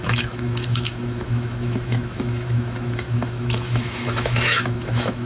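A fork clicking a few times against a metal baking tray while picking up food, with a brief scrape about four seconds in and the sharpest click near the end. A low, steady hum runs underneath.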